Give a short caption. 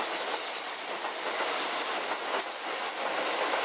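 Hokuso Railway 7260 series electric train passing close by, its wheels running over rail joints with a rapid clickety-clack.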